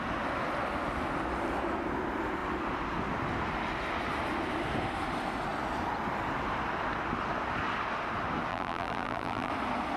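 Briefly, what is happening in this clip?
Airbus A320-214's CFM56 jet engines at takeoff thrust during the takeoff roll.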